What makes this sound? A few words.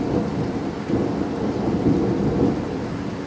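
thunderstorm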